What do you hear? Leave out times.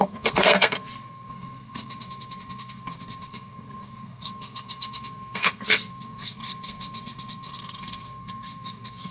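Charcoal pencil scratching on drawing paper in runs of short, quick strokes, with a few louder knocks.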